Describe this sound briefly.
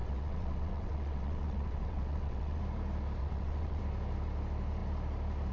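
Farm tractor engine running steadily with a low drone while it pulls a hay wagon.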